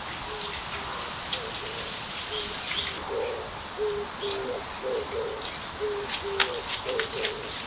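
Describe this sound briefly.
Outdoor birdsong.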